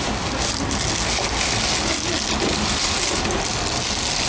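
Plastic packaging wrap crinkling and rustling in uneven bursts as it is handled and pulled out of a cardboard box, busiest from about a second in.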